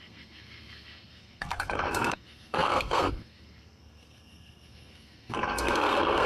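Knife tip piercing and slitting aluminium foil stretched over a container, the foil crinkling and crackling in three short bursts, the longest near the end.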